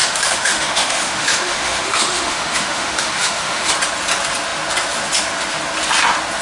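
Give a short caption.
Scattered light clicks and taps of small balsa strips being picked up and handled on a plastic-covered building board.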